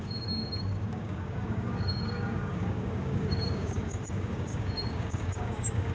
Soundscapes > Urban
JUEGO DE VOCES Y ECO EN EL TUNEL BAJO LA IGLESIA DE LOS DOLORES - TEGUCIGALPA
Voices playing games in a tunnel under the Los Dolores church